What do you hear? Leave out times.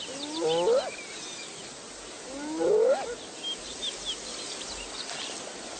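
Spotted hyena whooping.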